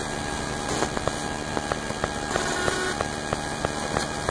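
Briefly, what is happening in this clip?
Honeybees buzzing in a steady hum close to the microphone as their swarm is shaken out of a box into a top-bar hive.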